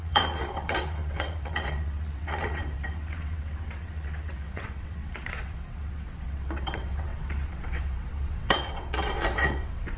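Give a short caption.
Steel clutch plates and friction discs clinking and scraping against one another as they are handled and stacked one at a time into a 47RE transmission's direct clutch drum, in scattered clusters of light metallic clinks over a steady low hum.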